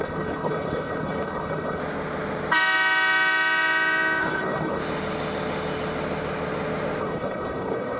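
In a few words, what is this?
train horn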